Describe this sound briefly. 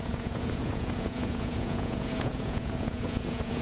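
Quadcopter drone's motors and propellers humming at a steady pitch, with wind noise on the microphone.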